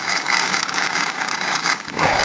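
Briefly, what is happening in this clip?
Ice-fishing tip-up spool spinning as line pays out under a sounding weight dropped to find the water depth.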